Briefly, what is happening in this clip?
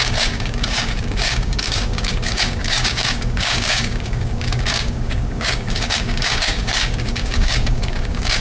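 ShengShou 8x8x8 puzzle cube being speedsolved: rapid runs of plastic clicks and clacks as its layers are turned, coming in bursts with short pauses between them.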